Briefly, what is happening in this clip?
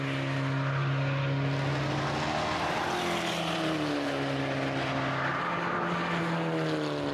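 Volkswagen Golf Mk5 GTI's turbocharged four-cylinder engine running hard on a race track as the car drives past. Its pitch rises and falls with throttle and drops in steps at gear changes.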